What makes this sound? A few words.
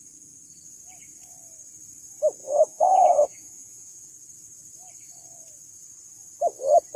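dove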